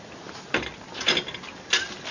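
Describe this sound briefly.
Scattered sharp clinks and knocks against a steel pot, with small splashes of water, as pieces of meat are handled in it by hand.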